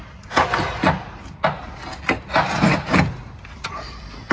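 Irregular knocks and clanks of hand tools and metal parts being handled while an engine mount is refitted: about half a dozen sharp hits, some followed by a short scraping rattle.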